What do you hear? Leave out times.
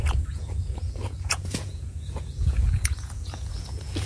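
Someone chewing a crisp raw sweet persimmon: irregular small crunches over a steady low rumble.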